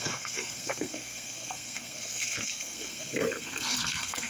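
Chopped nopal cactus strips being handled wet and tipped from a bowl into a pot of hot water: scattered soft squelches, light splashes and small knocks.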